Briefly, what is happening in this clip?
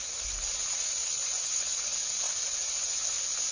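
Marinated boneless milkfish (bangus) fillets frying in hot oil: a steady sizzling hiss.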